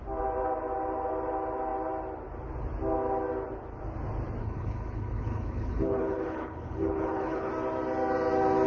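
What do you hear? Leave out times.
Diesel freight locomotive's air horn sounding the grade-crossing signal: two long blasts, a short one, and a final long blast that drops in pitch as the locomotive passes. The horn gives way to the steady rumble and clickety-clack of freight cars rolling by.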